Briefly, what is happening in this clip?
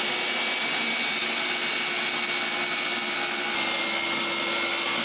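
Portable jobsite table saw running steadily while it rips a long MDF board lengthwise: a steady motor whine with the hiss of the blade cutting through the board.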